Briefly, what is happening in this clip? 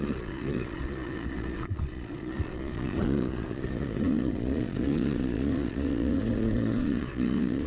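Yamaha YZ250 two-stroke dirt bike engine revving up and down as the throttle is worked over a rough, rutted trail, with brief dips where the throttle is chopped.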